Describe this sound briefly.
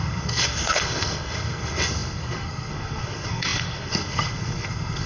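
Steady low rumble with a few sharp knocks.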